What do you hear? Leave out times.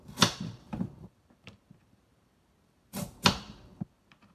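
Kitchen knife slicing a carrot on a wooden cutting board: irregular knocks of the blade striking the board.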